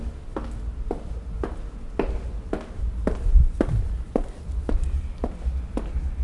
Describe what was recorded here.
Recording (Zoom H4n) of myself walking down a long corridor through the art collection of 'Hamburger Bahnhof'.